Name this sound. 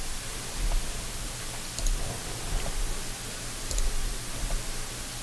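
computer mouse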